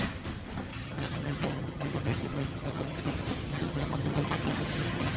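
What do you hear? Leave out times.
Narrow-gauge 0-4-2 saddle-tank steam locomotive and its carriages rolling slowly in over the pointwork, wheels clicking irregularly over rail joints and crossings above a low rumble. The sound grows steadily louder as the train approaches.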